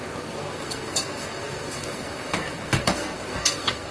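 Metal kitchen utensils clinking and knocking on a wooden cutting board: a handful of separate short knocks, the loudest about three seconds in.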